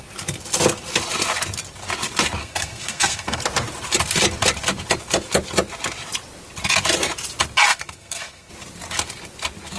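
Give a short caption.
Forks and a knife clinking and scraping against a frying pan and a metal bowl as two people eat, in irregular taps and scrapes.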